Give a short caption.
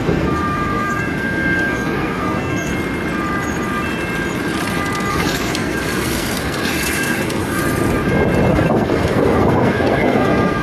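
Steady road traffic at a busy junction.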